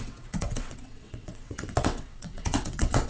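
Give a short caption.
Typing on a computer keyboard: key clicks in short irregular runs with brief pauses between them.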